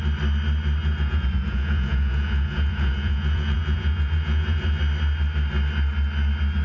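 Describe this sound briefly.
A motor running steadily with a pulsing low throb and a fainter steady whine above it.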